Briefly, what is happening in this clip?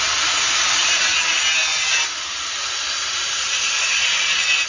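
Handheld metal cut-off wheel running at high speed and cutting through the steel band clamps on a motorcycle muffler's heat shield, the grinding growing louder in three separate stretches as the wheel bites the straps.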